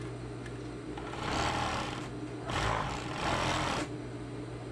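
Industrial sewing machine: the motor hums steadily, and the machine stitches in two short runs, one about one and a half seconds in and another just under three seconds in, each lasting about a second.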